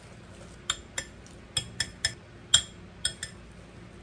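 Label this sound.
whisk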